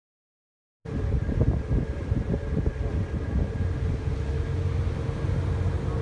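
A steady mechanical drone with a low rumble and a constant hum starts suddenly about a second in, with a few knocks over the next few seconds.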